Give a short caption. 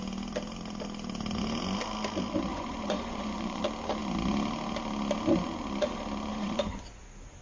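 Cobra heavy-duty leather sewing machine stitching through two glued layers of harness leather.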